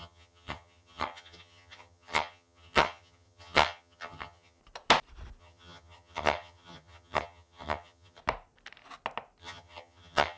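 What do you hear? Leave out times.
A tart tin on a baking tray sliding into a countertop oven, with a steady hum and a few clicks.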